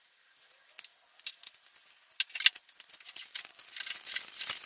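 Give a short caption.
Engine oil draining from the oil pan of a BMW M44 engine in a thin stream into a drain pan.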